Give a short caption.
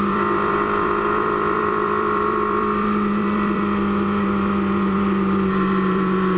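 Motorcycle engine running steadily at highway cruising speed, a constant drone heard from the rider's seat.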